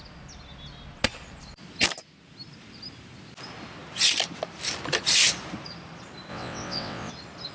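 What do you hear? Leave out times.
Shots from a silenced Daystate Wolverine R .177 pre-charged air rifle, fitted with a Daystate Airstream 6 Reflex silencer.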